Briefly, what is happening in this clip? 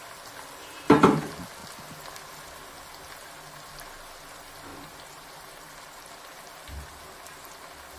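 Sliced onions frying in hot oil in a metal kadai, a steady sizzle with a spatula scraping and knocking against the pan now and then as they are stirred.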